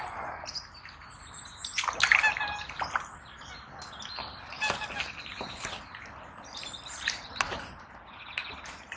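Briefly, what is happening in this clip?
Birds singing and calling, with many short chirps scattered throughout. Brief knocks and rustles come now and then over the top.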